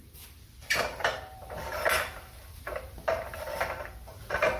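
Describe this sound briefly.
Steel pipe and the parts of a Greenlee hydraulic pipe bender clanking and knocking as they are handled and the bent pipe is taken out of the bender.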